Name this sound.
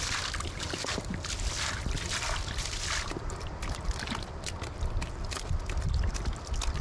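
water splashing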